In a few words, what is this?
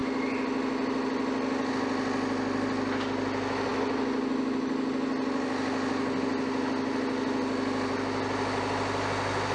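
excavator engine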